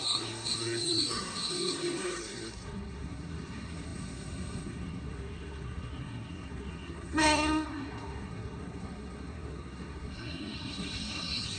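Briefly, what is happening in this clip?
JR 205 series electric commuter train running through the station.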